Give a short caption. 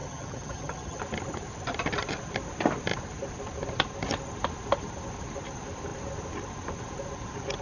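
Insects chirring steadily in the forest.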